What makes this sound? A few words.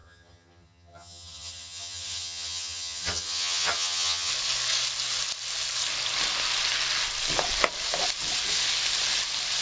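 frying food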